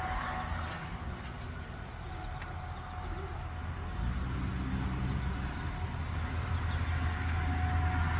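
Vehicle engine running, a steady low hum that shifts to a slightly different pitch about three and a half seconds in.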